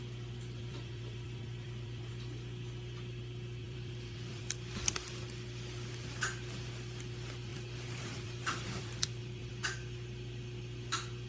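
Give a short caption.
Scattered sharp clicks and knocks of kitchen items being handled, over a steady low hum.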